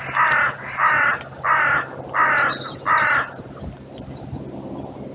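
Carrion crow giving six caws in an evenly spaced series, about one every two-thirds of a second. A small bird chirps briefly just after the last caw.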